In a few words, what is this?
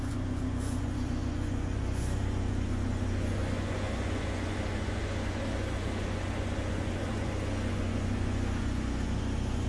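engine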